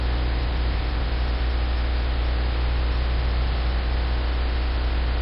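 Steady low electrical hum under an even hiss: the background noise of the recording, with no other sound standing out.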